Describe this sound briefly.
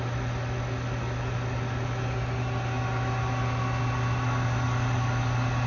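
Hyundai Hit-160M CNC lathe running.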